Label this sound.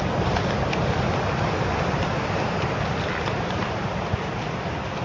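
surf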